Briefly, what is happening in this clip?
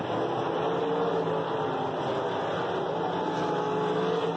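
A pack of winged sprint cars racing on a dirt oval: several V8 engines running together at high revs. Their pitches rise and fall and overlap as the cars come off and go into the turns.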